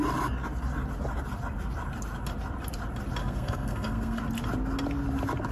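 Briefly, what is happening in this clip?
Steady low hum inside a car.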